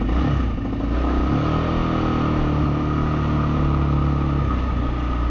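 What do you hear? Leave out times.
ATV engine running under way, its revs rising and falling several times.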